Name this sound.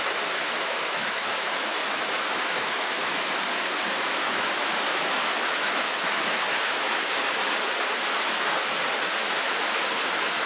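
water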